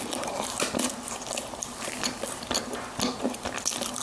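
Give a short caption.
Close-miked eating of soft sponge snack cakes: biting and chewing with many sharp, wet mouth clicks at an irregular pace.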